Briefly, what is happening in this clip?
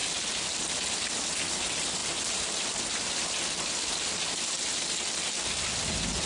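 Rain falling steadily onto a wooden deck and garden plants.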